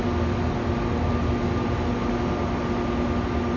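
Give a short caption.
Interior sound of a Class 197 diesel multiple unit.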